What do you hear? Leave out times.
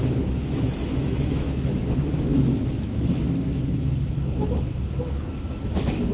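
KiHa 47 diesel railcar under way: its diesel engine running with steady rail and running noise.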